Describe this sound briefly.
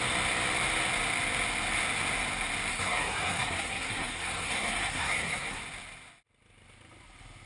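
Dirt bike engines running along a gravel trail, heard from a helmet-mounted camera, the engine pitch rising and falling with the throttle over a steady rush of noise.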